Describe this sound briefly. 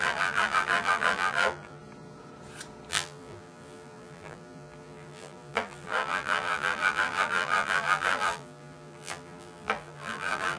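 A StewMac curved fret-crowning file rasping back and forth on nickel fret wire, rounding the flat landing left on top of the frets after levelling. There are five spells of quick filing strokes with short pauses between them, and a few light clicks in the pauses.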